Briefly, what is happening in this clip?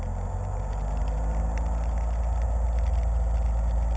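A car driving, picked up by a camera mounted on its hood.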